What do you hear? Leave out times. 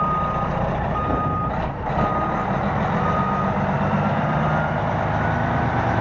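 Semi truck's Detroit Series 60 12.7L diesel engine running.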